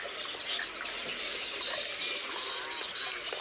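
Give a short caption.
A dense chorus of many birds calling at once: overlapping chirps, squawks and chattering calls with no pauses.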